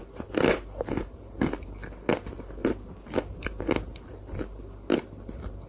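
Close-miked chewing of a mouthful of chocolate ice cream dessert, with crisp, irregular crunches about one or two a second.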